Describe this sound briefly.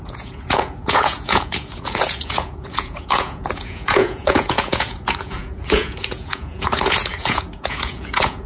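Pink clear slime being squeezed, pressed and stretched by hand.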